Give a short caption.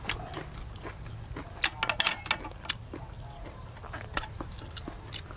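Close-up eating sounds: chewing of fresh raw vegetables, with many sharp crunches and clicks.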